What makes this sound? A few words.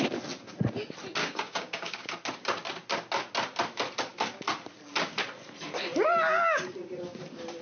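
clicks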